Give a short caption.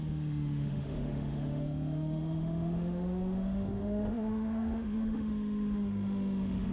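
Honda CBR650-series inline-four sport bike engine under acceleration, heard from the rider's seat.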